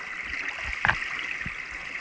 Val Rosandra. Underwater - Val Rosandra.
Underwater recording of the river Rosandra.